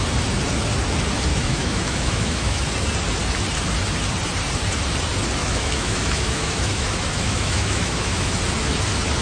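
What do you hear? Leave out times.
Heavy rain falling steadily.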